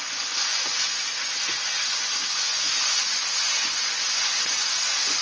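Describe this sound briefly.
Sliced beef bulgogi sizzling steadily in a hot pan with no oil as it is stir-fried with chopsticks, with a few light clicks of the chopsticks against the pan.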